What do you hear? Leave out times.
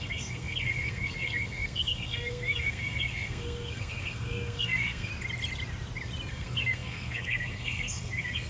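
Small birds chirping continuously, many short high chirps overlapping in a busy chorus, over a steady low rumble.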